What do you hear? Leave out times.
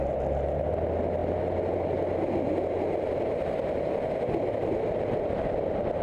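Motorcycle on the move: engine running under a steady rush of wind and road noise.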